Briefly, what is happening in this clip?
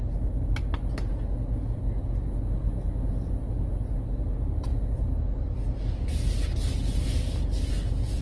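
Steady low rumble of a 2020 Ford Explorer's 2.3-litre four-cylinder turbo engine idling, heard from inside the cabin.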